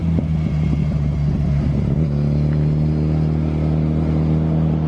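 Sport motorcycles riding past on a mountain road. From about two seconds in, one engine holds a steady note.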